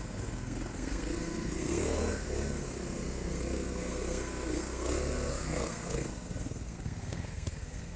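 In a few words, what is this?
motorcycle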